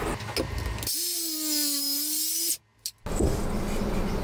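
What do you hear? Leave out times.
Wooden workpieces being handled and fitted together, with scattered knocks and clicks of wood and tool parts.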